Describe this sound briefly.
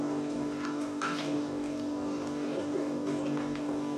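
Two people eating fried pork cheek: occasional soft clicks and wet smacks from chewing and from chopsticks and fingers touching plastic plates, over a steady background hum.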